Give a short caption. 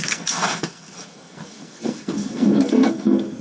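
Metal clinks, knocks and rattles of a hand and wrench working the bolts on a wood chipper's sheet-metal housing.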